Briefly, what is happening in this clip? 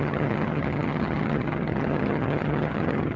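BMW F650GS motorcycle riding at steady road speed, heard from a camera mounted low on the bike: a constant rush of wind on the microphone over the engine and tyre noise.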